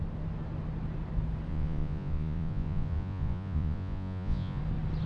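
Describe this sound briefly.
Town-street ambience.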